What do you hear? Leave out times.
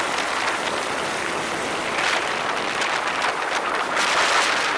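Racing kart running on track: a steady rush of wind and motor noise.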